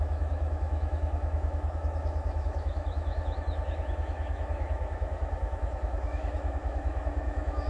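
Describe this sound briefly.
M62M diesel locomotive approaching with a train of tank wagons: its engine makes a deep, rapidly pulsing rumble that grows a little louder.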